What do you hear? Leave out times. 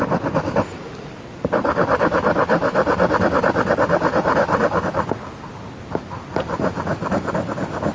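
Black coloured pencil scratching on drawing paper in quick back-and-forth shading strokes.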